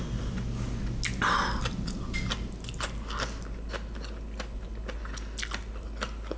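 A person chewing mouthfuls of Thai papaya salad with fresh shrimp and raw vegetables close to the microphone, with many small mouth clicks and one brief louder sound about one and a half seconds in.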